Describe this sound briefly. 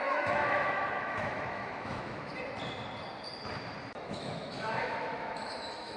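Basketball bouncing on a gym floor, with players' voices in a sports hall.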